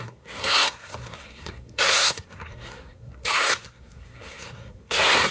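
A very sharp Scandi-grind knife blade (Brisa Borka 90, N690Co steel) slicing through a sheet of printer paper: four slicing cuts, each a short hiss, about a second and a half apart.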